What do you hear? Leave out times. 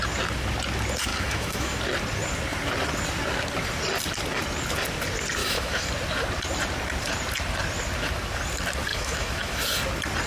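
Grilled prawns being peeled by hand: irregular sharp crackles and snaps of the shells breaking, over a steady background hiss.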